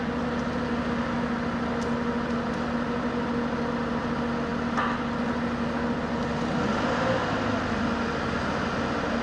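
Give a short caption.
Heavy-haulage truck's diesel engine running steadily with an even hum, and two sharp knocks.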